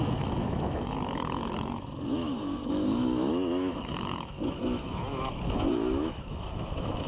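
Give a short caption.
Dirt bike engine heard from a camera mounted on the bike, revving up and down over and over as the rider works the throttle and gears on rough ground.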